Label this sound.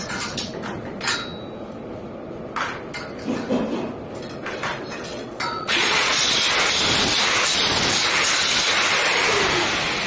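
power tool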